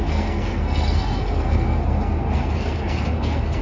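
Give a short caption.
Diesel locomotive's engine running steadily as it shunts a train of loaded flat wagons.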